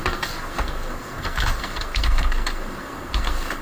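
Typing on a computer keyboard: a slow, uneven run of about a dozen key presses, each a short click with a dull thud beneath it.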